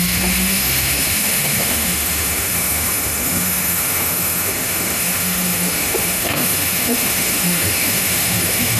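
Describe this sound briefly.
O gauge model goods train moving slowly along the track.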